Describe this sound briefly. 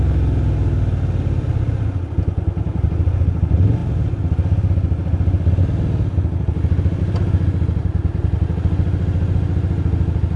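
Hyosung GTR250's 250 cc V-twin engine running steadily at low revs.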